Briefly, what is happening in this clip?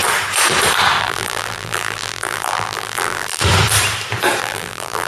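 A table tennis rally.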